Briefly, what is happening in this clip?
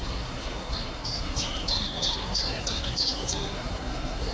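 Small songbirds singing in quick chirping phrases, in several bursts, over a steady low rumble of wind on the microphone.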